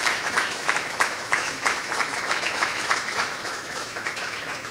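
Audience applauding, scattered claps that thin out and die away near the end.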